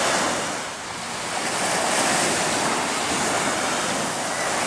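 Small ocean waves breaking and washing up on a sandy shore, a steady surging wash that swells and eases, with wind on the microphone.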